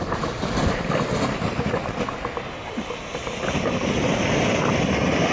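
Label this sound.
firework fountain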